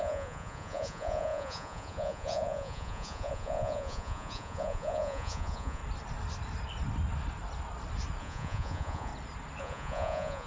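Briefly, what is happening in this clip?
Spotted doves cooing.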